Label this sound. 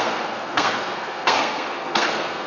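forging hammer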